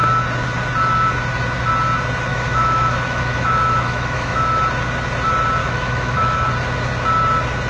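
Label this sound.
reversing alarm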